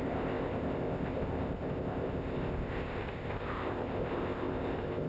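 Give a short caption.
Wind buffeting the microphone: a loud, steady rushing noise, deepest in the low end.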